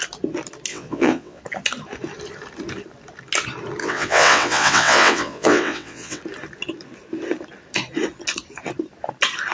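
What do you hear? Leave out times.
Crunchy bites and chewing of a block of frozen ice made half with cornstarch and half plain, in irregular crunches.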